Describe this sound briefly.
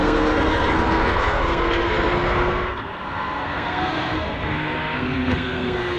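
Two performance-car engines pulling hard up a hill climb. First the Eadon Green Zeclat's 6.2-litre Chevrolet LT1 V8 rises steadily in revs as it accelerates past.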